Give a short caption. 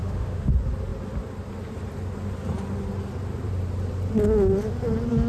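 Honeybees buzzing steadily around an opened hive.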